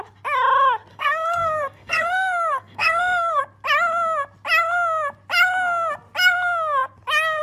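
French bulldog puppy howling in a steady string of short cries, each rising and then falling in pitch, a little more than one a second.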